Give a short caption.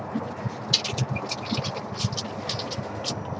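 Birds at a backyard seed feeder.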